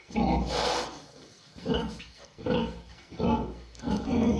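Sow grunting in short low pulses, roughly one a second, while her litter suckles: the rhythmic nursing grunts a sow makes during a feed.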